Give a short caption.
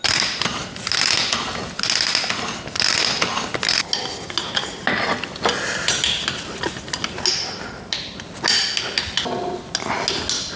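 3/4-inch conduit pieces and fittings being threaded together by hand: irregular clusters of sharp mechanical clicks and clinks, with a couple of short pauses.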